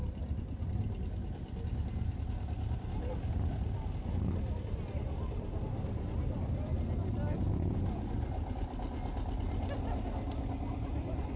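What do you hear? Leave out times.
Engines of slow-moving parade vehicles, a pickup truck and an old tractor towing a wagon, running close by with a steady low rumble, over crowd voices.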